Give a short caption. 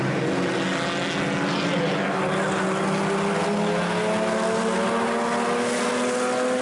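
Several IMCA Sport Compact race cars' four-cylinder engines running together, their pitch rising and falling as they accelerate and back off around the dirt oval.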